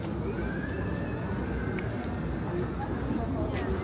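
Busy city street ambience: a steady murmur of voices and traffic, with a faint high tone that rises and then slowly falls through the middle, typical of a distant siren.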